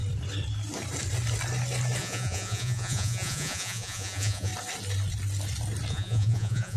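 Egg and vegetables sizzling and crackling in hot oil in a wok, with a metal spatula stirring and scraping through them, over a steady low hum.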